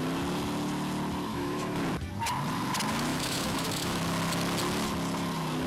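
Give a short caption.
1966 Chevy's engine held at high revs during a burnout, with a steady tyre squeal from the spinning rear wheel.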